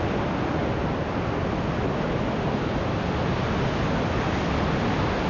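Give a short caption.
Loud, steady rush of whitewater rapids close around a boat running the river.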